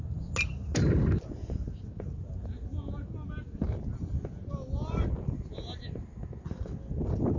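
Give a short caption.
A few sharp knocks.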